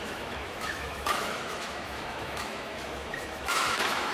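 Badminton rally: rackets striking the shuttlecock in sharp cracks about a second apart, the loudest a little over a second in and near the end, over the background noise of a large hall.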